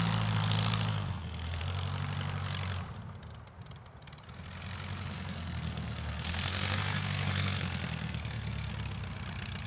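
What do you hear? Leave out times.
De Havilland Tiger Moth biplane's four-cylinder Gipsy Major engine and propeller running at low level.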